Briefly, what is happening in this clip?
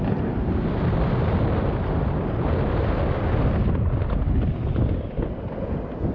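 Continuous din of many distant fireworks going off at once, a rumble of bangs and crackles, with wind buffeting the microphone.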